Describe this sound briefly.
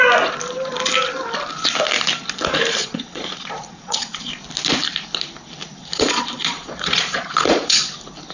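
Close-up eating sounds: crunching, biting and chewing on boiled chicken pieces and bones, with many short wet mouth clicks.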